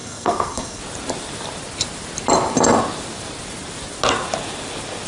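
A handful of faint, short clicks and taps, spaced irregularly, of a torque wrench and small metal parts being handled while the wrench is set and readied.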